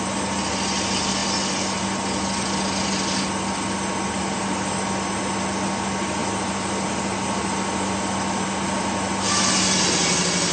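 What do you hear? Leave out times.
Detroit Diesel engine running steadily, driving a large circular sawmill blade.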